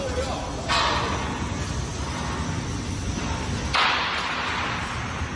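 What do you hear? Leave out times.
Workshop noise: a steady low hum with voices in the background.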